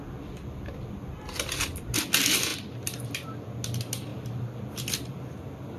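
Handling noise from a sneaker being moved in its cardboard box: a run of short rustles and light clicks starting about one and a half seconds in, loudest around two and a half seconds, and stopping a little after five seconds.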